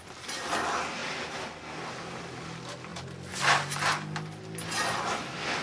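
Dry grain rushing as it is scooped from a sack with a metal bowl and tipped into a plastic bucket, with the sack rustling in between. There are several separate pours, the loudest near the middle.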